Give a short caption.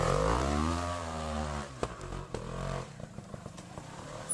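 Vintage trials motorcycle engine running as the bike climbs a steep section, with a mechanical clatter.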